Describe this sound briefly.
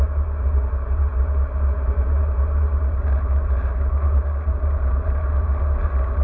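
Wind buffeting the microphone of an action camera on a moving road bicycle: a steady low rumble mixed with tyre and road noise at riding speed.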